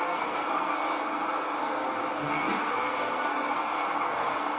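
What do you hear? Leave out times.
Radio-controlled model construction trucks running: a steady whir of small motors and gears, with thin high whines that rise and fall as the machines change speed.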